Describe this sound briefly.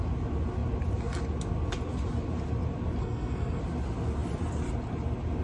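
Handling noise from a fishing rod and its packaging.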